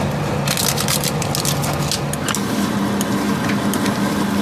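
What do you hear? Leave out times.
Instant noodles being stirred and tossed with sauce in a nonstick wok, a utensil scraping and clicking against the pan, over a steady low hum.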